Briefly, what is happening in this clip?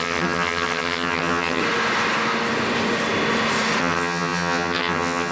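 Diesel engines of heavy excavators running steadily while they dig and load, with a steady hum and no breaks.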